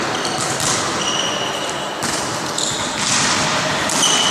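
Indoor volleyball play echoing in a sports hall: the ball being struck, and several short, high squeaks of shoes on the court floor.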